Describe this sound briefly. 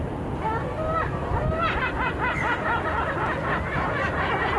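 A flock of gulls calling.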